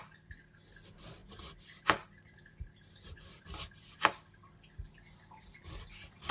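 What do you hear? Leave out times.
Knife slicing a lemon on a plastic chopping board: quiet scraping as the blade works through the fruit.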